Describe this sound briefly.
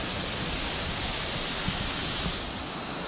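Waterfall rushing over rocks: a steady roar of falling water.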